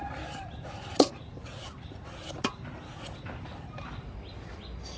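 Knife shaving thin slices off a peeled green papaya into a stainless steel bowl: a regular run of short cutting strokes, about three a second. A few sharp clicks stand out, the loudest a little over a second in.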